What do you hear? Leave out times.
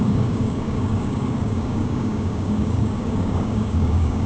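Siemens S200 light rail vehicle heard from inside while running on street track: a steady hum from its IGBT-VVVF traction equipment, with a thin rising inverter whine as it picks up speed.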